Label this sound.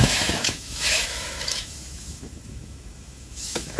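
rustling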